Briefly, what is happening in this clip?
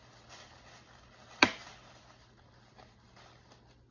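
Handling noises from hard white chalk chunks, a plastic cup of powder with a spoon and a plastic bag: scattered sharp clicks and taps.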